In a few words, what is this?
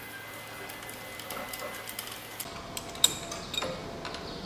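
hand tool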